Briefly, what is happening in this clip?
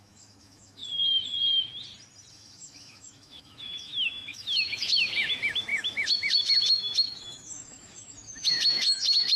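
Several songbirds singing and calling in quick repeated notes and trills. The chorus grows denser.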